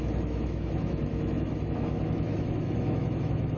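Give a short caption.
Steady engine drone and running noise of a moving road vehicle.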